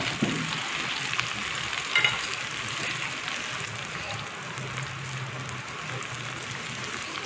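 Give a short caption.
Battered chicken pakora pieces deep-frying in oil in a pan.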